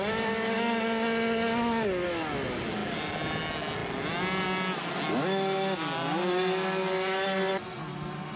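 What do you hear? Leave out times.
Youth motocross bike's engine heard close from the bike itself, revving up and down over and over as the rider accelerates, shifts and backs off through the turns.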